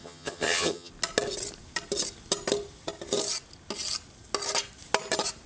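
Rice being scraped and stirred against metal cookware over a pot of boiling water: repeated scrapes and clinks, about three a second, each with a short metallic ring.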